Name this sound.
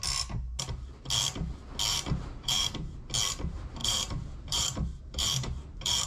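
ratchet wrench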